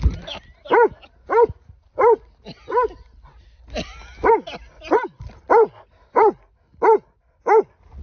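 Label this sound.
dog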